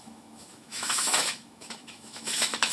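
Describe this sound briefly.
Paper pages of a picture book rustling as they are turned by hand, in several short bursts.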